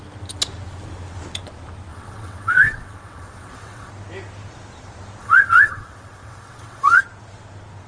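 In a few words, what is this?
whistling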